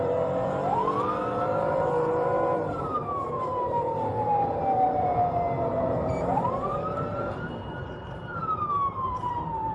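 Police car siren wailing, heard from inside the patrol car's cabin. Its pitch rises quickly, holds for about a second, then falls slowly, about twice over, with engine and road rumble underneath.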